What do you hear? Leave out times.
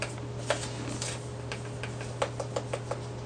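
Light clicks and taps of a plastic measuring spoon against a spice shaker as fish seasoning is shaken out into the spoon.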